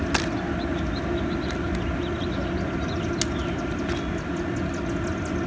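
Steady low outdoor rumble with a handful of sharp clicks from empty plastic water bottles being handled and set down on asphalt, and faint high chirping.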